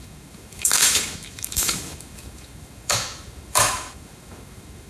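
Clear glitter slime being stretched and let go into a glass dish, giving four sharp pops spread over about three seconds, the first the loudest.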